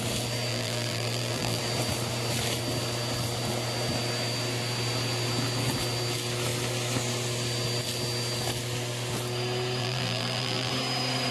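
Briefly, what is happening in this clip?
Bissell vacuum running with its crevice tool, sucking up gritty debris and fluff, a crunchy crackle over a steady motor hum and a thin high whine.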